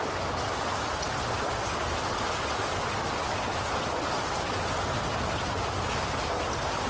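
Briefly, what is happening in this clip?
Heavy rain pouring steadily.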